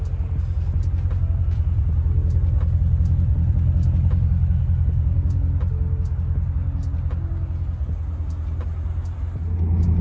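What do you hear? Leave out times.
A C4 Corvette's V8 engine running with a steady low drone.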